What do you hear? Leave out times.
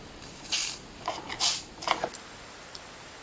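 Scattered short scrapes, taps and clicks as a wooden toothpick and cotton swab are worked around the buttons of a plastic TV remote.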